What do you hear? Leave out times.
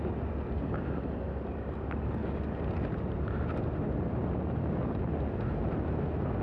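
Motorcycle on the move.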